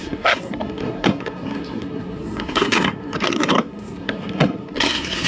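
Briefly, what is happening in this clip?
Hands rummaging through a plastic fishing tackle box: sharp clicks and knocks of plastic cases and lids.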